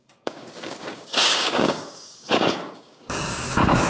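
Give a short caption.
An iPod hissing and crackling as a 2,000-watt laser burns into it, sending up flame and sparks.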